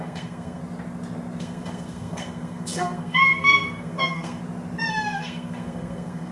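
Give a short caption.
House cats meowing for attention.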